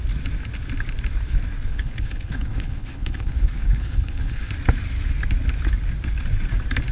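Dog sled gliding over packed snow: a steady hiss of the runners over a low rumble of wind on the microphone, with scattered small clicks and a sharper click about five seconds in.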